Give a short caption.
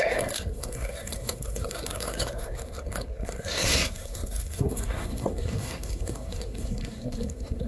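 Guinea pig chewing a hand-held leaf of greens in quick small crunches.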